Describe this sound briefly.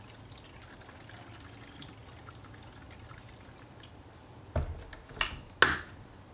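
A small plastic portable humidifier being refilled.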